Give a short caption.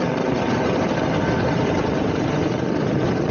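Military rescue helicopter hovering right overhead, its rotor and turbine running loudly and steadily without a break.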